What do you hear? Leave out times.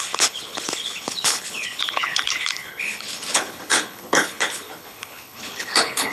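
The latch and wood-framed wire-mesh door of a wooden quail hutch being worked and opened: a run of sharp clicks and knocks.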